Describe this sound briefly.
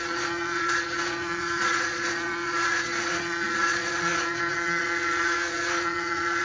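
Electric hair clippers running steadily at one constant pitch while cutting short hair on the back and sides of a head.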